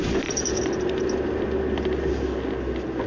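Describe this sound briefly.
A vehicle drives along a forest road with steady engine and road noise.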